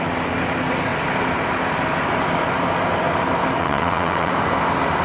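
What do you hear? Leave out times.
A vehicle engine running steadily, a continuous hum with no change in pace.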